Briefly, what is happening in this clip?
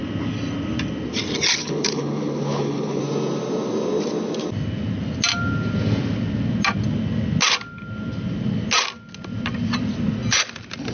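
Steel plates and hand tools being handled while laying out a cut: a scattered series of sharp metallic clanks and clinks, about six in all, a few of them ringing briefly.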